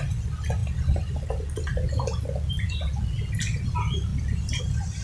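Small irregular splashes and squelches of hands groping for fish in shallow muddy pond water, over a steady low rumble.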